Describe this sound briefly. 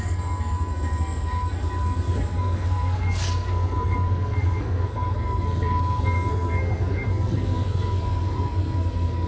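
VIA Rail EMD F40PH-2 diesel locomotive passing slowly at close range at the head of a passenger train.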